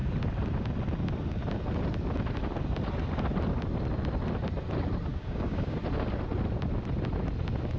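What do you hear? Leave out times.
Heavy wind buffeting the microphone while riding a motorcycle.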